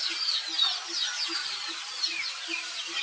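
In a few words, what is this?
birds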